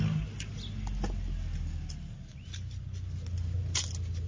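Bangles clinking a few times, sharply, as hands pull a taro plant and work the soil, over a steady low rumble. The loudest clink comes near the end.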